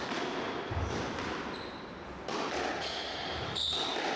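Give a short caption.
Squash rally: the ball cracks off rackets and smacks into the walls in quick succession, with short high squeaks of shoes on the wooden court floor between the hits.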